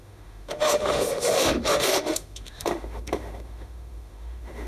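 A diecast toy car scraping and rubbing across a wooden table top for a second or two, followed by two light knocks as it is set down.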